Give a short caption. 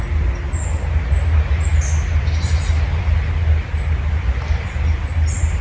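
Forest songbirds chirping, with many short high calls scattered all through, over a steady low rumble.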